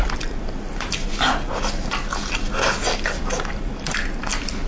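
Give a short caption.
Eating a steamed swimming crab: shell cracking and crunching as the body is pulled apart and bitten, with chewing, in many short sharp cracks throughout.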